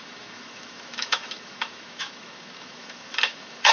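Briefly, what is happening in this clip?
Small clicks and taps of a bulb socket and wire connectors being handled and pushed into the back of a steel instrument cluster housing.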